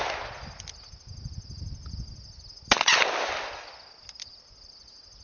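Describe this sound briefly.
Single-action revolver fired one-handed.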